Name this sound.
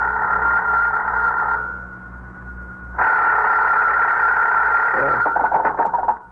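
telephone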